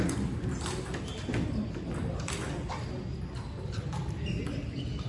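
Table tennis hall ambience: irregular sharp clicks of celluloid ping-pong balls striking tables and paddles in play, over a steady low hum and faint voices.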